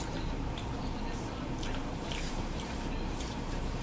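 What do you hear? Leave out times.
A person biting and chewing pizza, with scattered short clicks over a steady low hum.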